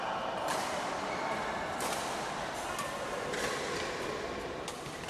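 Badminton rackets striking a shuttlecock in a doubles rally: sharp hits roughly once a second, over the steady din of a busy multi-court hall.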